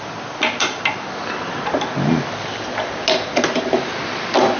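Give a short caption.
Scattered light metallic clicks and knocks from hands working a mini lathe's tailstock and the chainsaw cylinder being set up for machining.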